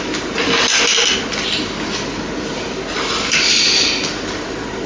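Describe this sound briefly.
Heavy curtains being drawn back along their rail: three short scraping swishes.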